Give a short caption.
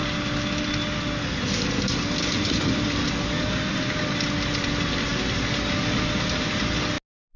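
Ropa Tiger 6S self-propelled sugar beet harvester running steadily under load while lifting beets, a steady engine drone with a level hum.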